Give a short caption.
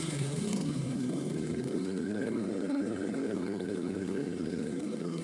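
Federal Signal Thunderbolt 1003 outdoor warning siren running with a steady mechanical hum.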